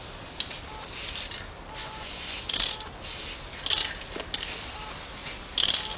graffiti - hier entsteht nichts! (ohne uns)